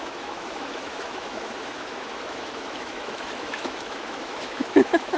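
Small rocky creek running steadily over stones, with a few short, sharp splashes or knocks about four and a half seconds in.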